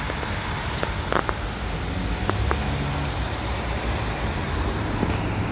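Steady outdoor background rumble, heaviest in the low end, with a few short clicks in the first half.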